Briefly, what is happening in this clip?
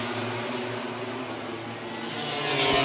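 Racing motorcycles passing at speed down the straight, their engines at high revs, pitch rising and falling again and again.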